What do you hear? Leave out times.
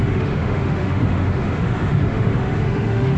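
Car engine and road noise heard from inside a car driving at speed.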